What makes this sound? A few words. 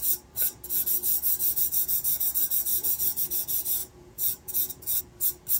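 rubbing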